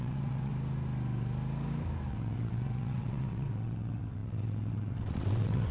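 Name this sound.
outboard motor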